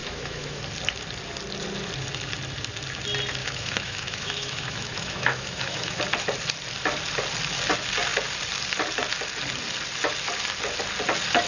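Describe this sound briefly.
Dried prawns, chopped onion and green chillies frying in hot oil in a nonstick frying pan: a steady sizzle.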